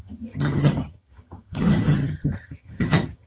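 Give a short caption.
Plastic Lego bricks and hands being handled on a wooden table: a series of irregular rustling, clattering bursts.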